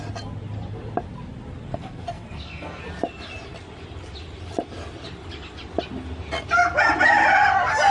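Knife cutting squid into rings on a wooden cutting board, a sharp knock as the blade hits the board every second or so. About six seconds in, a rooster crows loudly for about two seconds.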